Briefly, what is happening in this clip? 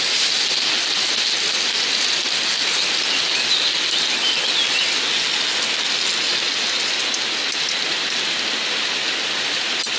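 Bacon and eggs frying in a pan over a campfire: steady sizzling in the fat with scattered crackles and spits.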